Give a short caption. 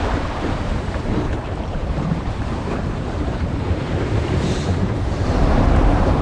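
Wind buffeting the microphone with water rushing and splashing along the hull of a small sailboat under sail in choppy water.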